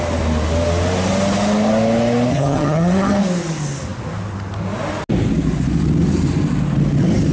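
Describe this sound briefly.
A red open-top roadster and a sports motorbike accelerating hard away one after another, engines revving up and falling back through the gears. The sound breaks off abruptly a few times where short clips are joined.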